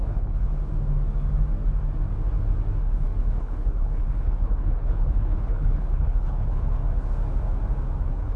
Viale Miramare, Trieste, Italy - traffic heard in a tube
the nasty traffic sound of nearby Viale Miramare heard through the metal tube of a traffic sign.
(SD702, DPA4060)
7 September 2013, 18:30